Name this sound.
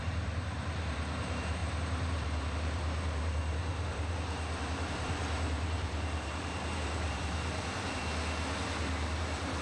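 diesel locomotive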